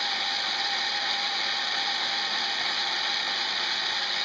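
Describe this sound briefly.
Corded electric chainsaw in a lumber-milling frame, cutting lengthwise along a log.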